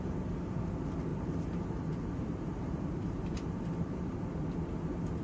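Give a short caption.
Jet airliner in cruise heard from inside the cabin: a steady rush of airflow and engine drone, heaviest in the low end, with a faint constant hum over it.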